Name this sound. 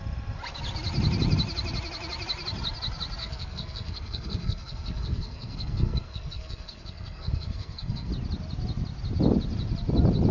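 wind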